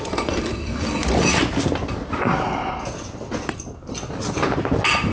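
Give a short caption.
A western saddle being carried and set onto a horse's back over pads: irregular rustling, knocks and clinks of leather and metal hardware.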